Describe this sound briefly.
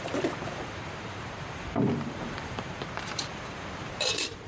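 Wood fire crackling and popping in scattered sharp clicks under a fire grill grate.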